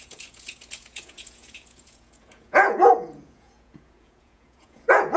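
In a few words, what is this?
dog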